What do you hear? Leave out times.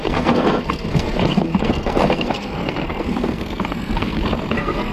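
Mountain bike rolling over a rough technical singletrack, picked up by an action camera mounted on the bike or rider: a continuous rumble of tyres over dirt, rock and roots, with frequent knocks and rattles from the bike as it hits bumps.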